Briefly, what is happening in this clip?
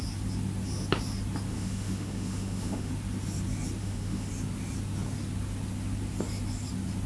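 Wooden pencil scratching faintly on paper in short drawing strokes, over a steady low electrical hum.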